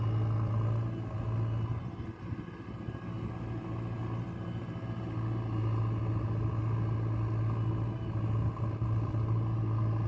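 JCB backhoe loader's diesel engine running steadily while the backhoe arm digs soil. The engine eases off about one and a half seconds in and picks up again a few seconds later.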